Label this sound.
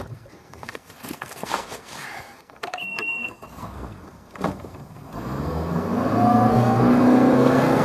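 outboard motor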